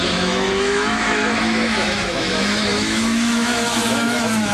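Rally car engine running hard through a corner, its pitch rising and dropping with throttle and gear changes, over a steady hiss of tyre and track noise.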